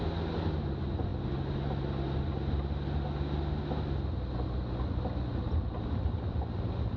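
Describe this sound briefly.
Toyota Land Cruiser BJ40's diesel engine running steadily while driving, under road and wind noise.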